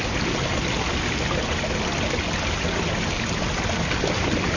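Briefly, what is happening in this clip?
Shallow water running steadily over a rock ledge and down a small cascade: an even, constant stream sound.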